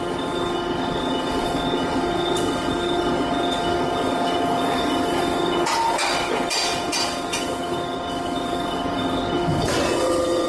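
Hydraulic forging hammer working a hot billet: a heavy blow near the end, with a ringing tail. Earlier there is a quick run of four short sharp sounds about five and a half seconds in, over a steady hum of machinery with several steady tones.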